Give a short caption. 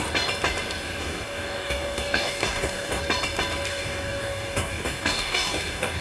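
Passenger coaches of a departing train rolling past, their wheels clicking in repeated groups over the rail joints under a steady rumble.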